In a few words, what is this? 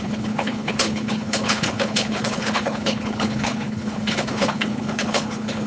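chicks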